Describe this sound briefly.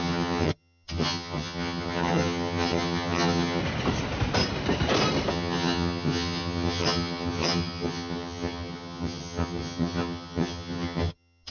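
Freight train of container flatcars rolling past, loud, its wheels clacking over the rail joints in an uneven run of sharp clicks over a steady rumble.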